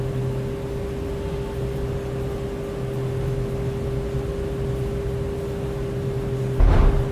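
Steady mechanical hum with a constant tone in a large hall. One loud, short thud about six and a half seconds in.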